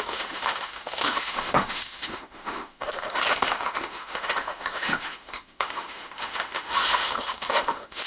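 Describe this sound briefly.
Baseball trading card packs being torn open by hand: wrappers tearing and crinkling, with irregular short clicks and rustles as the cards are handled.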